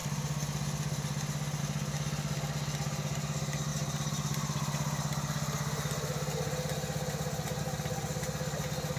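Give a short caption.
Small petrol engine of a milking machine running steadily, driving its vacuum pump.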